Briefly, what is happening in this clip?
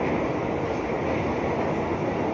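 Electric commuter train (KRL) running at speed, heard from inside the carriage: a steady rumble of wheels on rail and car body noise, with a faint steady high tone over it.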